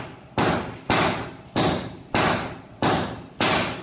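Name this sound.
hammer on anvil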